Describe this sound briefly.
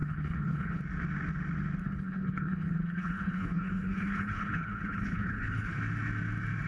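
Snowmobile engine running under way at cruising speed, its pitch sagging and climbing slowly a few times with the throttle, with a higher whine running along above it.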